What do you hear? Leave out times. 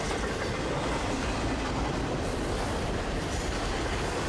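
Double-stack intermodal container train's freight cars rolling past, the steel wheels running on the rails with a steady, unbroken noise.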